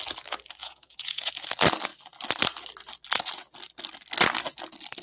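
Foil wrapper of a Bowman baseball card pack being torn open and crinkled by hand, in a series of irregular rustling, crackling bursts.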